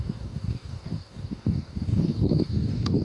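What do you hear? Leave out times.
Honeybees buzzing around an opened hive while a frame is worked out of the box.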